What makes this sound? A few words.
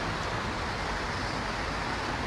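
engine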